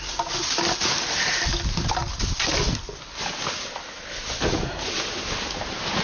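Rubbish being rummaged through by hand in a dumpster: rustling and scraping with irregular knocks and clatters of items being moved, the strongest about half a second in, around two and a half seconds in and about four and a half seconds in.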